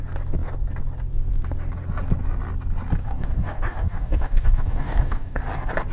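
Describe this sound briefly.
Hands squeezing and turning a tubeless road bike tire on its rim: irregular rubbing and rustling with small clicks, over a steady low hum.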